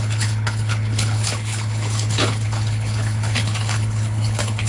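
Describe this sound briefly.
Packaging being handled while accessories are unpacked from a box: irregular clicks, taps and rustles over a steady low hum.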